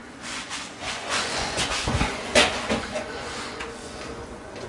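Scattered handling knocks and clicks, about half a dozen, with the sharpest click about two and a half seconds in: tools and small plastic cover caps being handled and pressed into a folding glass bath screen's aluminium wall profile. No drill is running.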